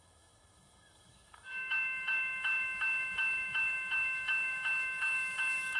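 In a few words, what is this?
crossing bell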